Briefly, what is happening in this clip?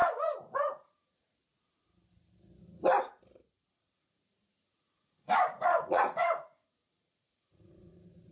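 A dog barking in bouts at something outside the window, about six bouts in all. Each bout starts with a low, steady sound and builds into a sharp bark.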